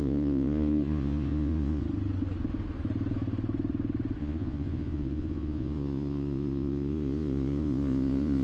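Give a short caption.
KTM supermoto motorcycle engine running at low speed while filtering through slow traffic.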